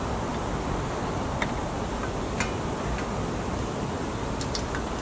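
A handful of faint, scattered clicks from the telescope's mount and dovetail rail being handled while the telescope is slid into balance, over a steady low hiss.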